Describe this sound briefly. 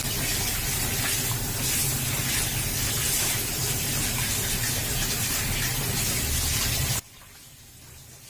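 Pot of pepper marinade at a rolling boil.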